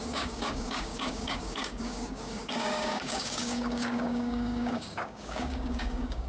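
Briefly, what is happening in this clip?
Canon PIXMA TR4750i inkjet printer printing a test page.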